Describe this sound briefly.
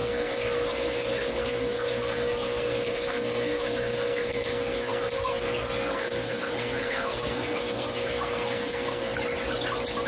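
Aquarium filter running: a continuous fine trickle and splash of water, with a steady motor hum underneath.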